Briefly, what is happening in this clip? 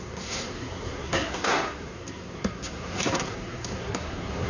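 Irregular clinks and clatter of metal serving tongs against stainless-steel food pans and a steel compartment tray at a cafeteria serving line, over a steady background noise.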